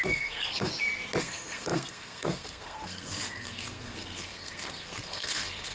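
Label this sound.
cleaver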